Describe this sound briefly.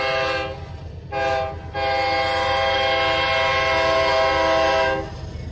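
BNSF freight locomotive's multi-tone air horn sounding blasts for a grade crossing, the last group the standard long, long, short, long crossing signal. After the horn stops.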